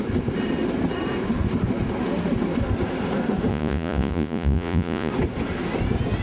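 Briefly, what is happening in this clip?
Passenger train running along the track, heard from on board: a steady rumble with rattling and clacking of the wheels over the rails.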